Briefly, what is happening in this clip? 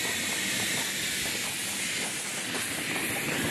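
Loud, steady hiss of live steam escaping from a 7¼-inch gauge model GWR 1101 dock tank locomotive in steam.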